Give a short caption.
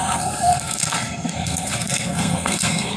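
Cast net being handled and shaken out: a handful of sharp, brief clicks and knocks.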